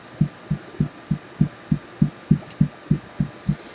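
Fingertips tapping on the collarbone point in EFT tapping: faint, dull thumps in an even rhythm of about four a second.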